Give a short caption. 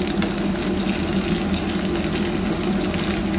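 Sliced onions, green chillies and herbs sizzling steadily in hot oil in a small pan, stirred now and then with a steel spoon. This is the tempering (baghaar) for maash daal, with the onions beginning to change colour.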